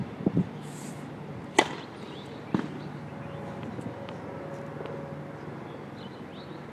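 Sharp pops of a tennis ball striking a hard court or racket: faint ones near the start, a loud one about two seconds in and another about a second later, over a low steady hum.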